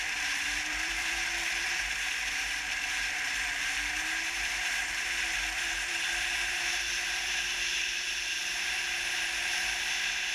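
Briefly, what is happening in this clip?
Snowmobile four-stroke engine (2007 Yamaha Attak) running hard at speed.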